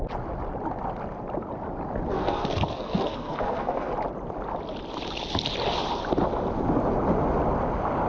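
Seawater splashing and sloshing right at the camera as a surfer paddles a surfboard with arm strokes, with two longer spells of spray hissing, about two and four and a half seconds in.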